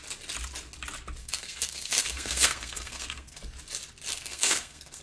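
Plastic wrapping crinkling as it is handled, in a few short crinkles.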